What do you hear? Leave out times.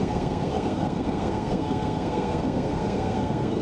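Honda CBR 1000RR's inline-four engine running at high revs under hard acceleration.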